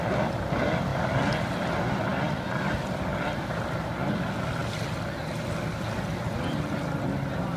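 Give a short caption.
Racing hydroplane engines running steadily as the boats circle the course.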